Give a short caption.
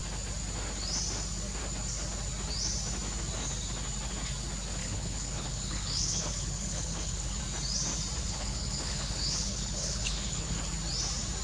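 Tropical forest ambience.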